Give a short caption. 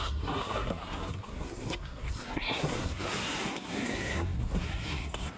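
Canoe paddle strokes splashing in the water, with wind buffeting the microphone.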